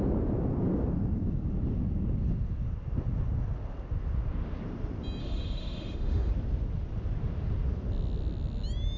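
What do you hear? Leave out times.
Wind rushing over the microphone in paragliding flight, steady throughout.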